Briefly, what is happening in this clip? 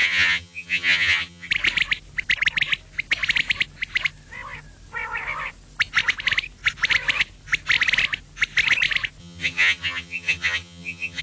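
Grey francolin calling: loud, harsh calls repeated over and over in quick clusters with short pauses between them, over a faint steady low hum.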